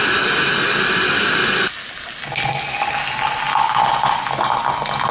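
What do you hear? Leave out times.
Hot water poured from a kettle into a stoneware teapot.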